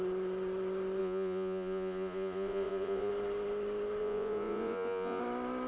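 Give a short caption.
BMW S1000XR's inline-four engine running under way.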